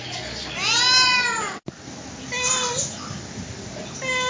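Domestic cat meowing three times: one long meow rising and falling in pitch that is cut off abruptly, then two shorter, steadier meows.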